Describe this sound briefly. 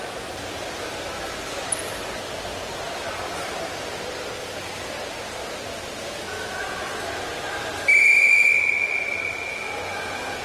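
Arena crowd noise with scattered shouts.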